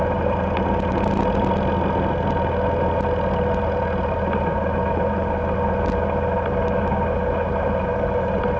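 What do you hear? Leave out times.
Golf cart running at a steady speed on pavement, its motor droning evenly with no change in pitch.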